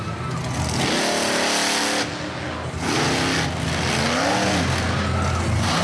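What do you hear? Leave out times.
Monster truck engine revving hard again and again, its pitch rising and falling as the truck drives.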